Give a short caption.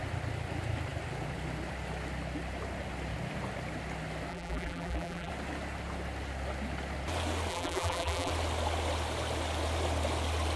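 Shallow creek water running over a stony riffle, a steady rushing babble.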